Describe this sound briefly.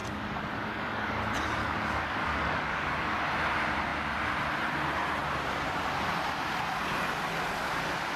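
Steady road traffic: cars, vans and trucks passing on a busy multi-lane street, a continuous hiss of tyres with a low engine rumble.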